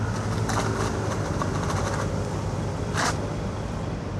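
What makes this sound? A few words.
engine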